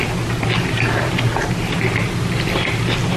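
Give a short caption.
A man biting into a large steak burrito and chewing it close to the microphone: many small mouth clicks and smacks.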